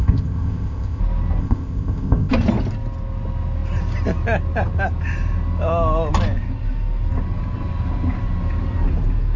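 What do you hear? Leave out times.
Caterpillar D6 crawler dozer heard from inside its cab: the diesel engine runs steadily with a deep hum and a steady high whine as the dozer is driven and turned.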